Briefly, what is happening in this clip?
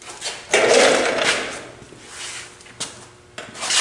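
Handling noises at a tube-steel roll cage: rubbing and scraping with a few sharp knocks.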